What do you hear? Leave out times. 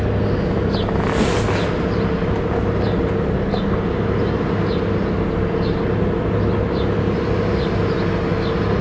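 Nissan Sunny's four-cylinder engine idling with a steady low hum.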